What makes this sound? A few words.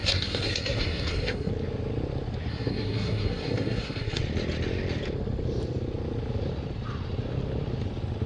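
motorcycle engine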